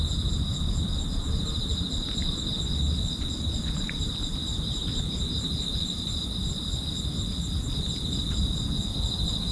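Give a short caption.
Crickets chirping in a steady, high-pitched chorus over low background noise, with faint scattered clicks.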